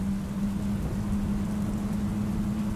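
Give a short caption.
Rain and a heavy low wind rumble on the microphone of a camera riding along on an e-bike in a rainstorm.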